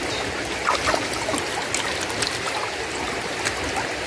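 Shallow, fast-flowing river water running steadily over a gravelly run, with a few faint clicks scattered through it.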